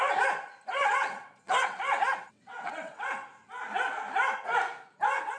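A dog play-barking at another dog: a string of about seven loud, drawn-out barks that bend up and down in pitch, each under a second long.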